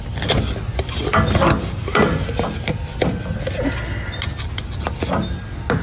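Metal scraping and sharp clicks as a flat screwdriver is worked against the locking tab on a steering rack's inner tie rod to free it. Near the end comes a quick, regular run of sharp taps, about four or five a second.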